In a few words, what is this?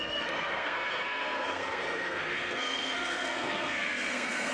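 jet airliner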